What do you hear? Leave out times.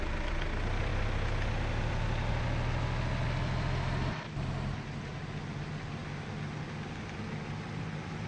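Truck engine running under load.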